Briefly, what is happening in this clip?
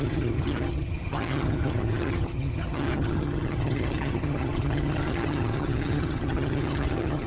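Mountain bike rolling downhill on a dirt trail, heard from a chest-mounted GoPro: a steady tyre rumble with a low hum and frequent knocks and rattles as the bike goes over bumps.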